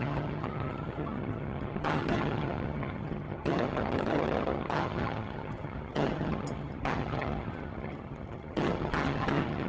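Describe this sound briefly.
Aerial firework shells bursting in quick succession, many booms close together, each trailing off in an echo.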